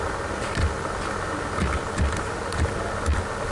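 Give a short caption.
Computer mouse clicking: a dozen or so sharp, irregularly spaced clicks, each with a short dull knock.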